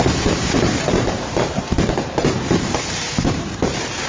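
Aerial fireworks bursting overhead: a rapid run of sharp bangs and crackles, several a second, thinning and growing quieter toward the end.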